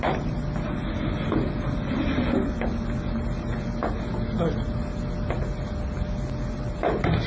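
Wooden rocker board rocking and knocking against the floor as it is pushed under a person's feet: scattered light taps and knocks, with a louder cluster of thuds near the end.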